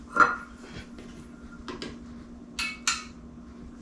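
A spoon clinking and scraping against a jar and a glass measuring cup while mayonnaise is scooped out. There is a ringing clink about half a second in, then a few short scrapes and knocks, and a louder knock at the end.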